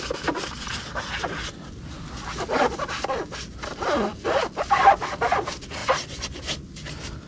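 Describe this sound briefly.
Hand sponge rubbing and wiping over a motorcycle's wet chrome engine covers and cylinder fins, in irregular back-and-forth strokes with short squeaks.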